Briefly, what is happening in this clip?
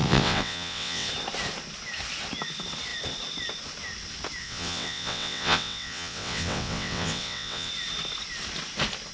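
Insects calling steadily.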